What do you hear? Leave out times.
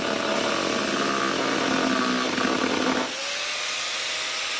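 Angle grinder with a thin cut-off disc cutting into the plastic-welded seam of a black plastic factory airbox. It gives a steady whine with a rough, ragged grinding over it as the disc bites.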